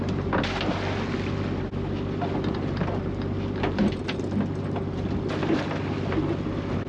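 Small boat's outboard motor running steadily with the boat under way, a constant engine hum under the rush of water along the hull, with a few sharp slaps of the hull on the water.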